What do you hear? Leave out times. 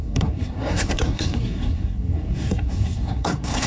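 Knitting-machine packaging being handled: polystyrene foam inserts and cardboard rubbing and scraping irregularly, with paper rustling and a few sharp clicks and knocks.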